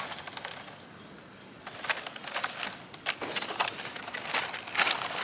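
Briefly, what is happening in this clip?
Rustling and crackling of a young coconut bunch and palm fronds being handled and worked loose, in irregular clusters of sharp clicks and scrapes.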